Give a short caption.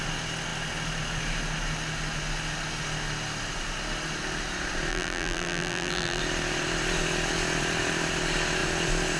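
Motorcycle engine running under way with wind and road noise, picked up by a GoPro Hero 3+'s internal microphone.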